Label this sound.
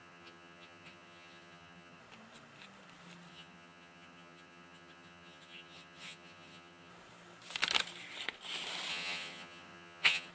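rustling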